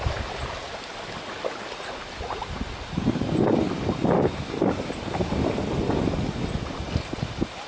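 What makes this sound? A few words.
flying fox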